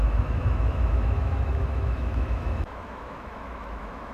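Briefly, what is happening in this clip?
A Captrain Stadler Eurodual locomotive running light past the track and away, with a heavy low rumble, steady high-pitched whining tones and a few sharp clicks.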